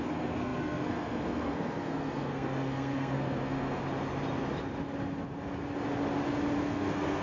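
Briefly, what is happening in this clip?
CSX double-stack intermodal train rolling past: a steady rumble and rattle of freight-car wheels on the rails.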